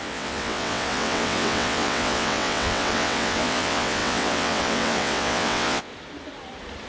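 Mountain stream rushing over small rocky cascades, a steady dense hiss of water. About five and a half seconds in it drops abruptly to a quieter rush at a shot change.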